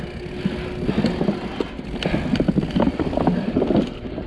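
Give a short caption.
Mountain bike descending a dirt singletrack: tyres rolling and crunching over dirt and stones, with the bike rattling and clattering over bumps and knocking across wooden plank features.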